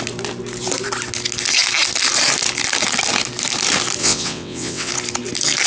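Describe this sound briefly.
Foil trading card packs being torn open and crinkled in the hands, in irregular bursts of crinkling that run on through the whole stretch.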